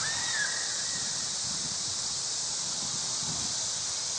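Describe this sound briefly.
Steady, high-pitched drone of an insect chorus.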